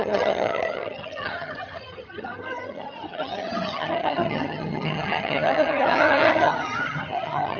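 Crowd chatter: many voices talking and calling out over one another at once.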